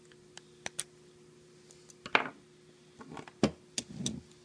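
Small metallic clicks and scrapes of a flat screwdriver prying the E-clip off the linkage pivot of a dual wiper motor, with a louder scrape a little after two seconds in and a sharp click about three and a half seconds in. A steady low hum runs underneath.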